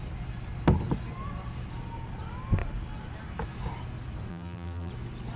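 Steady low background hum with two sharp clicks about two seconds apart, the first followed by a quick second tap.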